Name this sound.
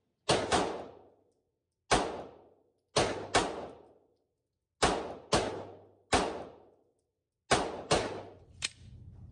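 pistol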